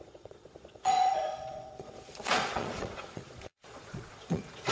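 Two-tone doorbell chime about a second in: a high ding, then a lower dong. It is followed by a loud scraping rustle and a few soft knocks.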